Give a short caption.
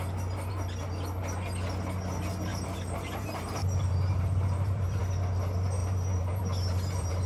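Small crawler bulldozer's diesel engine running steadily under load, its steel tracks squealing and clattering as the blade pushes crushed stone.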